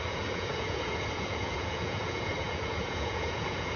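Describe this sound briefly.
Container freight wagons rolling past at speed, their wheels rumbling on the rails, with steady high ringing tones running through the noise.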